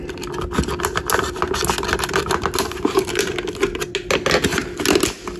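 Stiff clear-plastic blister pack of an M2 die-cast model truck being prised off its cardboard backing card: a run of plastic crackles and sharp clicks, with the loudest crackle a little over four and a half seconds in.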